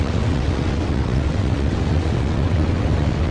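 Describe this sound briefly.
Wind on the microphone and water washing against the stone canal bank, a steady rushing noise.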